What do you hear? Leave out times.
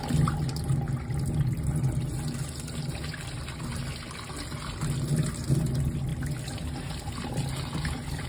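Kitchen tap running into a stainless steel sink.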